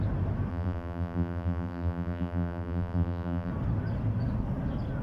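A steady low rumble of background noise, with faint short high chirps scattered through it.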